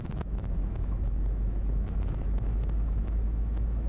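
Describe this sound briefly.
Car engine and road noise inside the cabin while driving steadily, a continuous low drone, with a few brief knocks.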